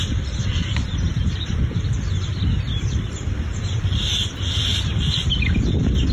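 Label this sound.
songbird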